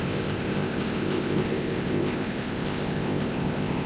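Steady rumble of vehicle engines and road traffic, even in level throughout.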